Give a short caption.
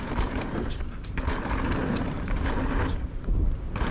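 Santa Cruz Megatower enduro mountain bike ridden down a dirt trail: a steady rumble of tyres rolling over the ground, with knocks and rattles from the bike. The noise drops briefly several times.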